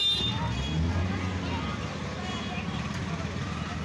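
Street traffic: a steady low rumble of vehicle engines, with a short, loud horn toot just after the start.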